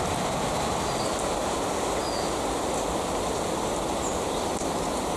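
Steady outdoor background noise, low and even, with a few faint short high chirps and a single sharp click nearly four and a half seconds in.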